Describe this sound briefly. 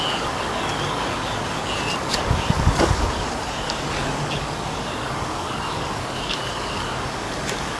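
Outdoor ambience.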